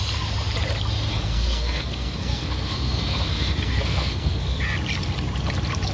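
A boat under way: a steady low engine rumble, with water washing and splashing.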